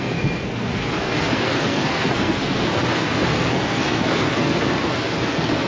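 Water rushing and splashing around a 4WD as it fords a shallow, rocky river. The rush grows louder about one and a half seconds in.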